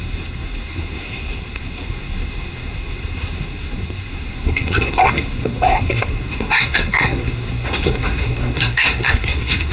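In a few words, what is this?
dog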